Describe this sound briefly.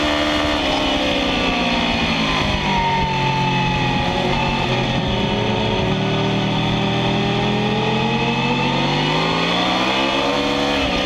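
Sport bike engine at full track pace, heard from the bike itself: its pitch climbs as it accelerates out of each corner and falls back as it slows for the next, several times over, with a steady rush of wind over it.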